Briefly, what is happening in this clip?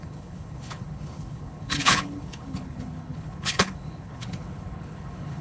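A puppy's paws scratching and shuffling on the floor of a cardboard box as it gets up and moves about.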